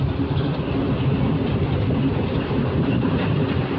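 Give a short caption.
Steady rumbling roar of fast-flowing floodwater on a swollen river.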